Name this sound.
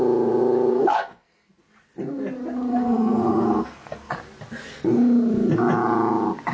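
dog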